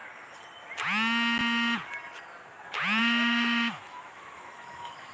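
A horn sounding twice in steady blasts of about a second each, the pitch sliding up as each blast starts and dropping as it stops.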